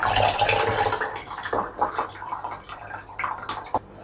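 Fermented coconut liquid and pulp poured from a glass jar into a mesh filter bag over a plastic jug, splashing and trickling. The pour is strongest for about the first second and a half, then fades into smaller trickles and handling noises of the bag, with a sharp click near the end.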